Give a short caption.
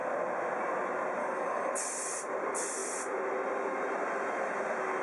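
Czech Railways class 151 electric locomotive passing close by with its coaches: a steady loud hum and rumble of the running locomotive and its wheels on the rails.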